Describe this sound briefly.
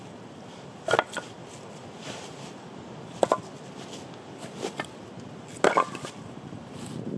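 Wooden spoon knocking against the side of a stone bowl of stew as it is stirred.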